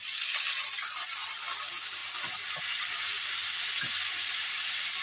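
Water poured into a hot wok of frying spice paste, sizzling with a loud hiss that starts suddenly and cuts off near the end. A few light knocks sound under it.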